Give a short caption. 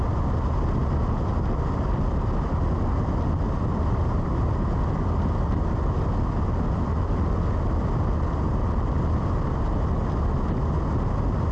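Cessna 172 in flight, its piston engine and propeller droning steadily with rushing wind noise.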